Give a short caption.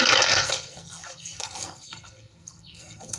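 Silicone spatula spreading thick cake batter in a round metal cake tin: soft, uneven squishing and scraping.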